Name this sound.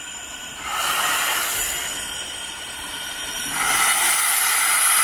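steam locomotive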